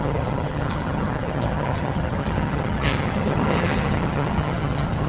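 City street traffic heard from a moving bicycle: a steady low rumble, with a vehicle swishing past about two and a half seconds in and another a second later.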